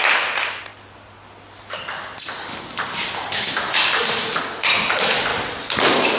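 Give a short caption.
Two table tennis rallies: the ball clicks off the paddles and table in quick, irregular succession.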